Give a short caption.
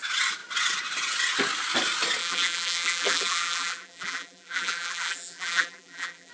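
Losi Micro Crawler's small electric motor and gearbox whirring in stop-start bursts as it crawls, with its tyres rubbing and scraping over the plastic bodies of other RC cars.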